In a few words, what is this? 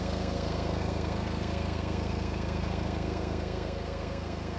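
diesel generator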